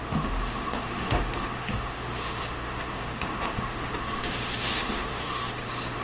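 Scattered plastic clicks and light rubbing from hands handling an action camera on a plastic suction-cup mount, with one sharp click about a second in and a brief scraping rustle around four and a half seconds in, over a steady low hum.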